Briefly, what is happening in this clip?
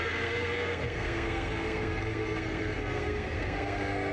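Ford Mustang Touring Car Masters race car's V8 engine at racing speed, heard from inside the cockpit. It revs up and drops back again and again through the gears and corners.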